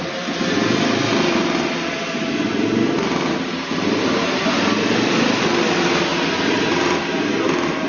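Racing motorcycle engines running steadily, a loud, continuous engine noise.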